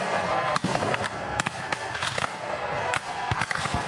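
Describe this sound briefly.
Black-powder musket fire from a reenactors' battle line: many sharp shots at irregular intervals, ragged rather than in one volley, with voices talking in between.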